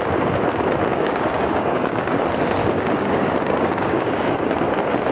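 Many fireworks and firecrackers going off at once, a dense, steady crackle of bangs with no single blast standing out.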